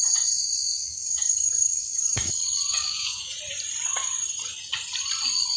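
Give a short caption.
Night insect chorus, a steady high-pitched shrilling.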